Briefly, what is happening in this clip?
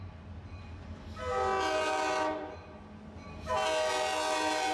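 Wisconsin & Southern diesel locomotive's air horn sounding a series of blasts.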